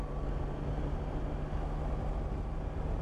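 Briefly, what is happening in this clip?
Yamaha Tracer 9 GT's three-cylinder engine running at a steady cruise, with wind rushing over the microphone. The engine note holds even throughout.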